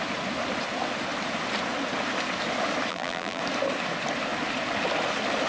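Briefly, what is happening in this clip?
Shallow rocky stream running steadily while a herd of miniature goats wades across it.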